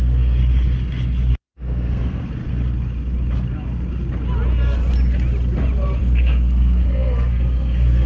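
A boat engine running steadily at idle, a low even drone. It cuts out for a moment about a second in, then carries on.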